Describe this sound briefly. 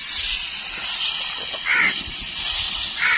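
Roti dough sizzling on a hot iron tawa over a wood fire, a steady hiss.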